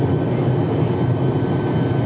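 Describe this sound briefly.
Cabin drone of an ATR 42-600's Pratt & Whitney PW127 turboprop engines and propellers while taxiing.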